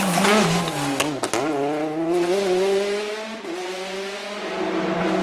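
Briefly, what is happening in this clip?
Peugeot 208 T16 rally car's turbocharged 1.6-litre four-cylinder engine driven hard on a stage.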